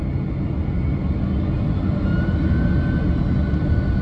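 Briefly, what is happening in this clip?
Boeing 767-300ER's twin General Electric CF6 turbofan engines heard from inside the passenger cabin, a steady idling hum while the jet lines up on the runway.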